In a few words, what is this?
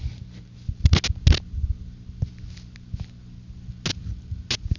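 aquarium pump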